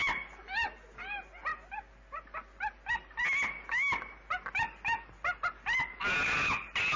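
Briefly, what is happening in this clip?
Loud, clipped, bass-boosted monkey calls: a rapid run of short yelping calls.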